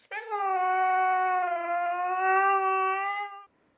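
A Siberian husky's single long howl, held at a nearly steady pitch with a slight dip in the middle, ending about half a second before the close.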